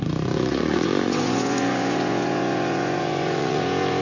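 Yamaha Rhino side-by-side's single-cylinder engine revving hard under load as it climbs a steep dirt bank. The revs rise over the first second, then hold at a steady high pitch.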